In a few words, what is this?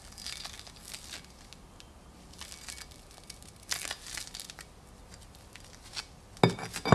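brush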